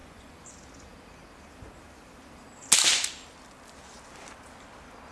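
A single shot from a Ruger 10/22 semi-automatic .22 rimfire rifle fitted with a silencer, about two and a half seconds in: a sharp crack that dies away within half a second.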